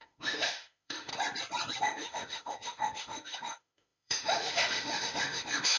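Hand file rasping back and forth across a stainless steel steak knife blade clamped in a bench vise, reshaping the blade. A run of quick strokes, with a brief pause about three and a half seconds in before it resumes.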